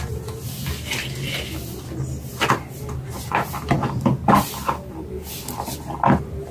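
Light plastic clicks and knocks as the front cover of a plastic switch-and-socket extension box is handled and pressed onto its base. There are a handful of separate taps, with the sharpest click near the end.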